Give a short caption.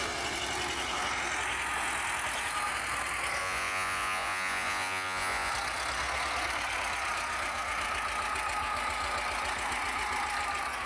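Vladimirets T-25 tractor's two-cylinder air-cooled diesel running close with an even thudding beat.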